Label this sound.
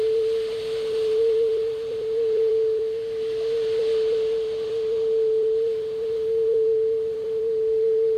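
singing bowl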